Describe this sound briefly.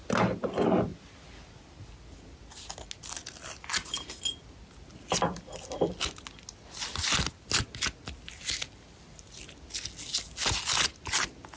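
Sticky slime handled by hand, crackling and popping in clusters of sharp clicks as it is peeled apart and squeezed.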